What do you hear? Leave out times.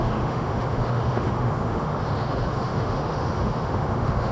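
Several small birds chirping, with many short high calls and quick trills coming and going, over a steady faint background rush of outdoor ambience.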